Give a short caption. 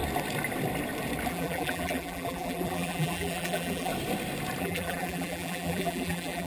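Underwater ambience picked up through a waterproof action-camera housing: a steady, muffled rush of water, with low rumbles a few times.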